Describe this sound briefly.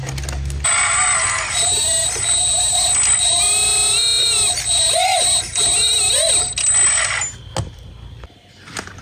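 Small electric hydraulic pump and drive of a 1/14 scale RC excavator whining, its pitch shifting up and down as the arm and bucket are worked.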